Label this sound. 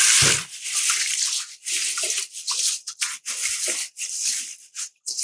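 rice washing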